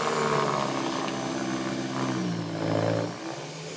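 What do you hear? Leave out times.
Corded electric snow thrower running with a steady motor whine, its pitch sagging and recovering several times as it bites into the snow, over the hiss of snow being thrown.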